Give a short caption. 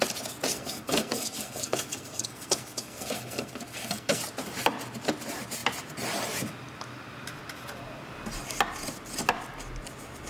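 Paintbrush scrubbing and dabbing acrylic paint onto a dollhouse wall in a scumbling technique: a busy run of scratchy bristle rubs broken by irregular taps.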